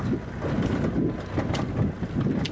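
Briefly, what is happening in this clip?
Jinma compact diesel tractor engine running steadily.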